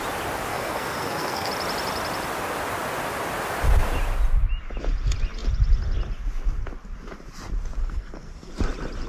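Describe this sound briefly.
Songbirds calling outdoors.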